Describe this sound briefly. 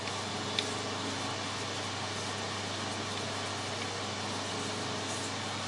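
Metal lathe running at a steady speed with a low hum while a twist drill held in the tailstock chuck drills a tapping-size hole into the metal part turning in the lathe chuck.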